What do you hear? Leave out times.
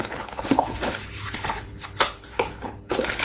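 Unboxing rustle: scattered light rustles and knocks.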